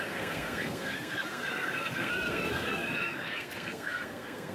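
A flock of birds calling, many overlapping short calls, over a steady wash of surf. The calls thin out near the end.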